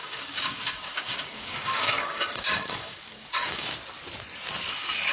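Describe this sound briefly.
Close, irregular rustling and crackling of low lingonberry shrubs and dry grass as berries are picked by hand, with sharp snaps among it.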